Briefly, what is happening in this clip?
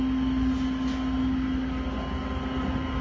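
Passenger elevator car in motion, heard from inside the car: a steady hum over a low rumble.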